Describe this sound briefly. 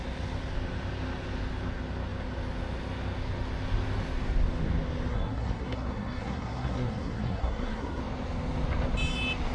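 Diesel engines of heavy earthmoving equipment, an excavator and articulated dump trucks, running steadily.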